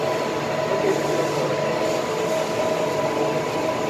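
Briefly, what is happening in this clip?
Mazak Integrex 200-IV turning and milling centre machining: the main spindle turns the chucked workpiece while a small tool in the milling spindle cuts at its centre.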